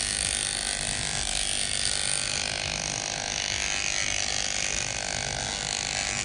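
Corded electric hair clipper running steadily as its blades cut through a dog's thick white fur. Its pitch drops a little about two and a half seconds in.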